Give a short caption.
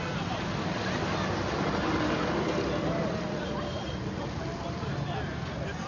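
Street crowd chatter and traffic.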